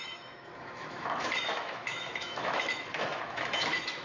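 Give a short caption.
Refrigerator door dispenser filling a water bottle.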